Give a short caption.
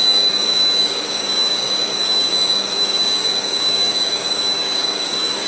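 Routech Oikos CNC beam-processing centre's spindle running with a steady high whine.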